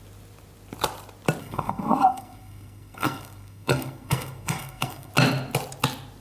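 Fluffy shaving-foam slime being squeezed and stretched by hand in a glass bowl, giving about a dozen sharp, wet pops and clicks at an uneven pace, most of them in the second half. The loudest comes about five and a half seconds in.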